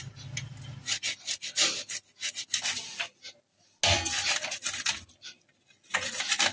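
Boiled potato grated on a stainless-steel box grater in repeated scraping strokes, thinning out after about a second and a half. A sharp knock about halfway through is the loudest sound, followed by a few more scrapes near the end.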